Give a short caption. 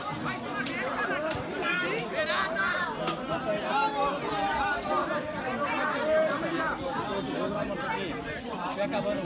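Several voices of football players and onlookers calling out and chattering at once, overlapping one another.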